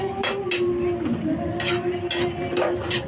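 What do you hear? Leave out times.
A metal spatula clanking and scraping against a metal wok as chopped cabbage is stir-fried, with sharp knocks scattered irregularly throughout, over a sustained background tune.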